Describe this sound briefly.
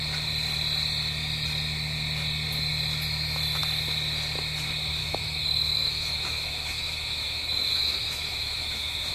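Steady chorus of crickets and other night insects, a continuous high trill, with a low hum underneath and a few faint ticks.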